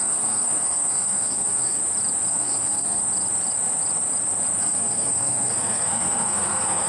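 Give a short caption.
Steady shrill insect chorus.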